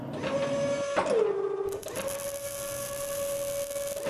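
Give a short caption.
A mechanical whine with a steady pitch.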